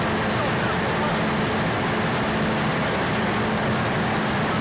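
5XZ-6 gravity separator running while it sorts palm kernels from shells: the fan and vibrating deck make a loud, steady machine noise with a low hum, mixed with the rattle of kernels and shells moving across the deck.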